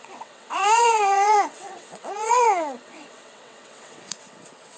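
Baby babbling: two drawn-out, high vowel sounds that rise and fall in pitch, about a second in and again at about two and a half seconds. A single sharp click near the end.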